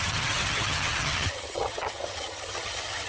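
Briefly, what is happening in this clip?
Steady rain falling, an even hiss of raindrops.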